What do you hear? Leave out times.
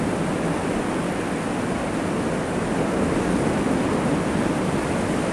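Sea surf washing onto a sandy beach, a steady rushing noise with no distinct breaks.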